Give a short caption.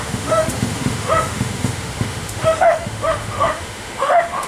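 A dog barking repeatedly.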